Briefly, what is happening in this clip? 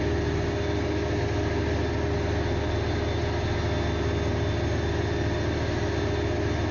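Deutz-Fahr DX 3.65 tractor's air-cooled four-cylinder diesel running steadily under load, driving a Pöttinger NovaDisc 265 disc mower while mowing grass, heard inside the cab.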